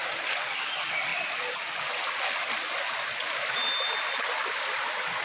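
Steady, even rushing of a shallow, muddy river flowing.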